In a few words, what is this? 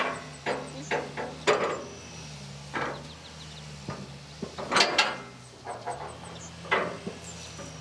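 log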